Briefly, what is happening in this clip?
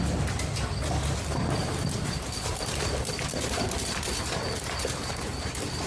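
A horse's hooves trotting on soft sand arena footing, a run of dull, irregular thuds.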